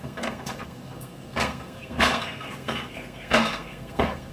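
Spatula stirring chocolate sauce in a stainless steel saucepan on the stove, with several short scrapes and knocks against the pan.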